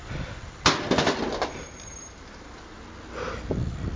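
Specialized S-Works Demo 8 downhill mountain bike landing hard on paving about a second in: a sharp impact followed by a short clattering rattle from the bike. Tyres then roll over the paving tiles with a steady low rumble, and a few more knocks come near the end.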